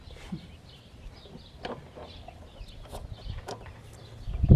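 An adjustable wrench clicks a few times against the rear axle nut of a scooter as the nut is worked loose, with a dull thump near the end. Birds chirp faintly in the background.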